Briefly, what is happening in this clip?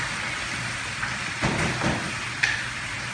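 Sauce and stock sizzling and reducing in a wok with a steady hiss.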